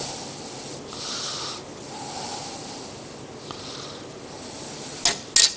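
Dishes and utensils clinking: a light knock just after the start, then two sharp clinks close together near the end, over a low steady background.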